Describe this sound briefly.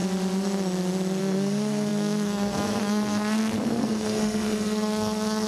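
DJI F330 quadcopter's brushless motors and propellers droning, heard close up from the camera on board.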